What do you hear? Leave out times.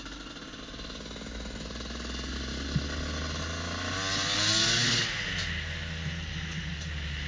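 Dirt bike engine, the Husqvarna WR250 two-stroke enduro, heard from a camera on the bike while it is ridden, with wind hiss.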